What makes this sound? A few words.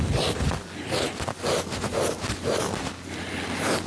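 hide scraping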